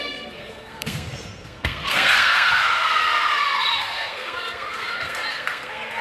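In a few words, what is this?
volleyball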